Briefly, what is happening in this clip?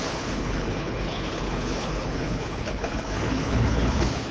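Steady rumbling noise aboard a boat at sea.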